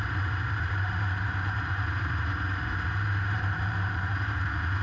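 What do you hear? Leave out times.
Winged open-wheel race car's engine heard close up from onboard, running loud and steady at racing speed.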